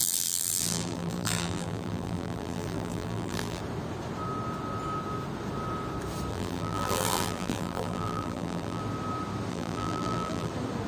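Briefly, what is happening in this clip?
Workshop noise.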